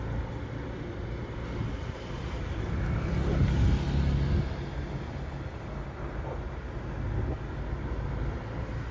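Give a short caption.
Road noise from a vehicle driving along a wet road.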